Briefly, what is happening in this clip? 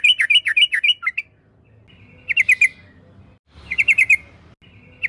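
Yellow-vented bulbul singing loudly.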